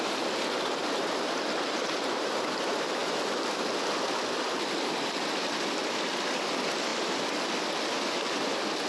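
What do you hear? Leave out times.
River water rushing steadily through a fast-flowing stretch, an even, unbroken sound.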